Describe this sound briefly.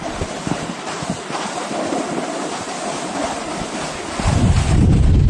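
Skis hissing and scraping over packed, tracked snow during a downhill run.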